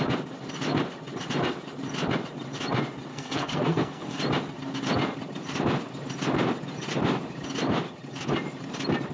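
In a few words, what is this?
forging hammer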